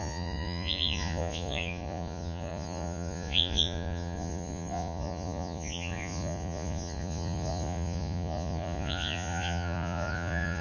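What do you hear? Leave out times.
Red-whiskered bulbuls calling: a string of short, sharp chirps.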